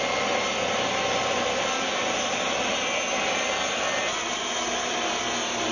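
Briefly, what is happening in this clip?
Corded circular saw running steadily while cutting through exterior lap siding along a marked line.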